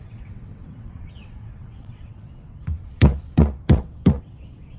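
A large kitchen knife chopping on a thick round wooden chopping block. There is one light knock about three seconds in, then four hard chops in quick succession, roughly a third of a second apart.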